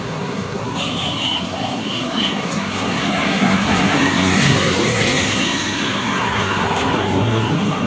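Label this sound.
traffic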